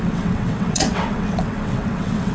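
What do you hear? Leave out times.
About six sharp, scattered clicks, typical of computer input at a desk, over a faint steady low hum in a near-silent room.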